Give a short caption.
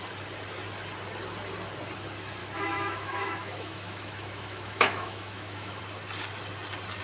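Spice masala with yogurt frying in oil in a nonstick pan, a steady sizzle as it is stirred with a spatula.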